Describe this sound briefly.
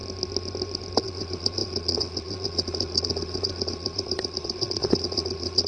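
Hard disk drive with a physically damaged disk assembly, spinning with a steady hum and a high whine under rapid, irregular clicking.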